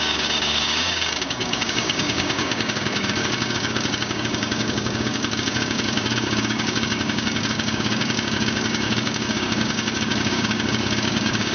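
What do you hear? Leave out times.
Yamaha Jog CG50's 50cc two-stroke single-cylinder engine running at a steady idle while it warms up after a hard start.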